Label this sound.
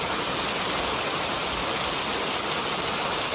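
rain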